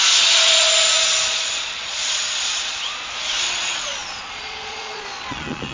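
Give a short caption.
Electric motor of an RC model Saab Viggen jet whining in flight, its pitch sliding up and down with throttle and distance.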